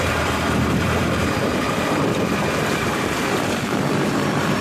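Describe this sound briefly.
ATV engine running under way, with tyres rolling over gravel and wind noise.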